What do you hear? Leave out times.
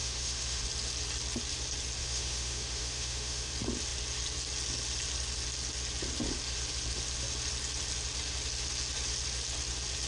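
Flour-dredged hamburger steak patties frying in bacon grease in a skillet: a steady sizzle, with a few short knocks from the pan a handful of times.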